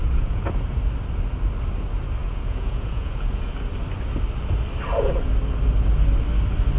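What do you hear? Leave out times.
A car driving on the road, with a steady low rumble of engine and tyres.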